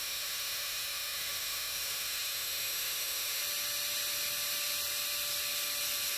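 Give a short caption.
Dental contra-angle handpiece with a bur spinning with a steady high whine while cutting the floor of a cavity in a plastic typodont molar.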